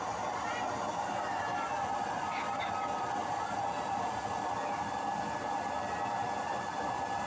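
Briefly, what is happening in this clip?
Electric blower fan running with a steady hum, forcing air into a homemade used-oil burner stove that is burning with the flame lit.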